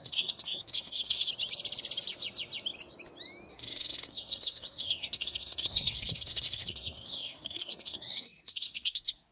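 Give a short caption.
European goldfinch singing.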